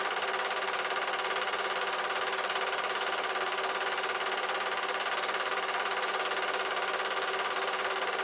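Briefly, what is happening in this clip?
Cine film projector running steadily: a constant mechanical whirr of the motor and film mechanism with a steady hum.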